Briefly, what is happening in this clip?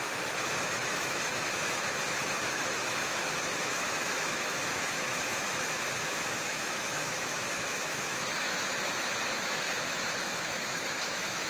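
Steady heavy rain falling on a corrugated metal roof and the ground around it, a dense even hiss with no separate drops standing out.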